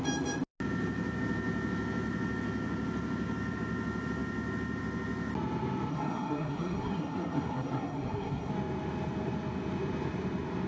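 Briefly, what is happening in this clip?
Diesel railcar running along the line, heard from inside the passenger compartment: a steady low rumble of engine and wheels with whining tones from the drivetrain that change pitch a few times.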